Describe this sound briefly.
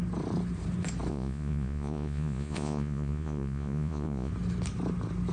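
Domestic cat purring steadily at close range while kneading a fleece mat.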